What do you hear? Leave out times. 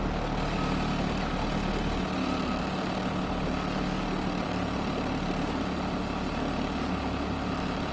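A boat's motor running steadily under way.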